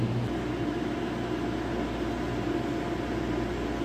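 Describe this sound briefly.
Steady mechanical hum of refrigeration and cooling equipment.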